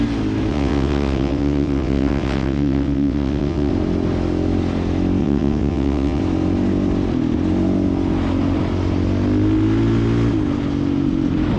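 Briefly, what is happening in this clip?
Yamaha Raptor 660 ATV's single-cylinder four-stroke engine under way on a trail, its pitch rising and falling again and again as the throttle opens and eases off.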